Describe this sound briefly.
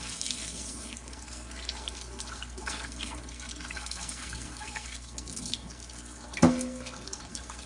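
Kitchen faucet running into a stainless steel sink while a clear plastic fridge drawer is rinsed under the stream, water splashing steadily off the plastic.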